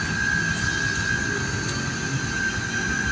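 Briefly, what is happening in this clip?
Small USB-rechargeable neck fan running, its motor giving a steady thin whine over a hiss of blown air.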